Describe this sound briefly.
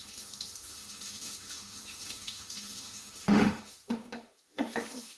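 Kitchen faucet running into the sink while a teacup of butter is held under the hot stream to loosen it.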